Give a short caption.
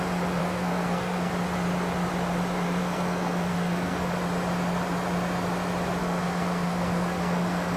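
Steady in-flight drone of a jet aircraft heard from inside.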